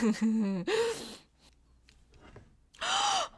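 A young woman's voice trailing off from laughter in the first second and a half, then a short breathy gasp about three seconds in.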